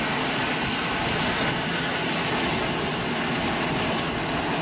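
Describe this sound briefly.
Airbus A320's jet engines running steadily at low taxi power: an even rush of engine noise.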